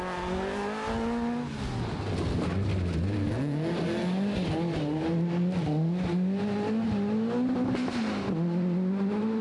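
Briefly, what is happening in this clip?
Rally car engine, a Vauxhall Nova, revved hard on a special stage. The engine note climbs and drops repeatedly through gear changes and lifts.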